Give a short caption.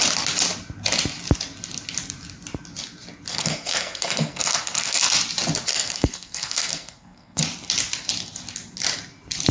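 Baking paper crinkling and rustling in irregular bursts as it is pressed and creased around the base of a glass to shape a cupcake liner.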